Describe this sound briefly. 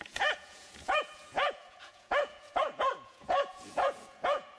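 Finnish Spitz barking at a badger it has brought to bay.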